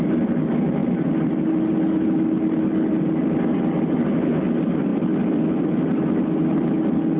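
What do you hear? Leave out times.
Jet airliner cabin noise during the climb after takeoff: the underwing turbofan engines and rushing air make a loud, steady drone with a constant hum.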